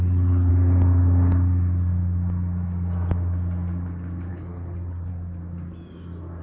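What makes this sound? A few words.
gong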